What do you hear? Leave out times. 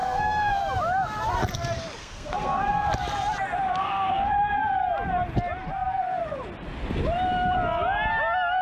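Rafters whooping and yelling in long, drawn-out calls over the loud rush of whitewater rapids. The rushing water carries on alone for a while.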